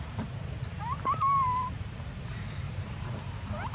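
A long-tailed macaque gives one pitched call about half a second in, rising and then held level for most of a second, with a few short chirps before it.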